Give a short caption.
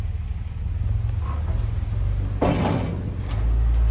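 Four-wheel drive's engine running with a steady low rumble as it drives slowly off a vehicle ferry ramp.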